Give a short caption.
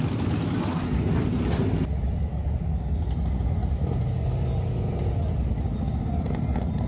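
Harley-Davidson V-twin motorcycles rumbling past in slow street traffic.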